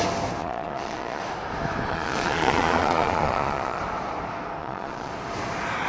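Motorcycle riding at speed: wind rushing over the microphone with the engine running underneath, swelling and easing a couple of times.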